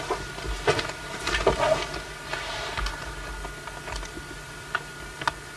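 Camcorder handling noise as the camera is moved about inside the motorhome: scattered light clicks and a few soft low thumps over a steady faint hum.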